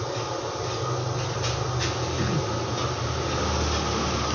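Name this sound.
mechanical rumble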